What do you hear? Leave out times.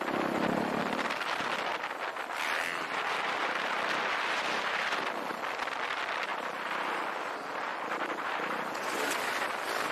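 Dirt bike engine revving hard with rising and falling pitch as it is ridden around a motocross track.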